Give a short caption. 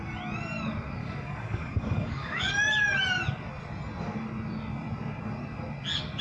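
Domestic cat yowling, the calling of a female cat in heat.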